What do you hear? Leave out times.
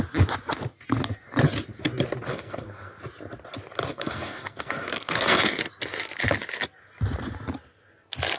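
Cardboard toy-car gift box and its plastic packaging being handled and opened by hand.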